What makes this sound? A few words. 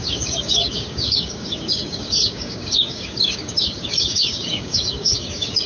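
birds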